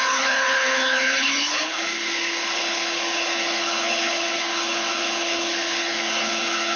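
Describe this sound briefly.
Table-mounted router running with a steady whine.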